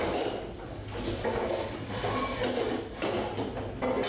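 Classroom bustle: school chairs and desks knocking and scraping as students get up and move around them, with several sharp knocks.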